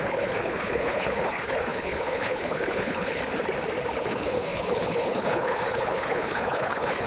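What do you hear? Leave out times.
Shallow mountain stream running over granite boulders in small cascades, heard close to the water as a steady, unbroken splashing.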